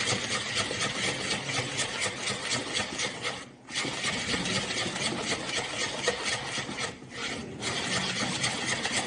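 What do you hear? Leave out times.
Hand whisk beating an egg, sugar and margarine mixture in a bowl.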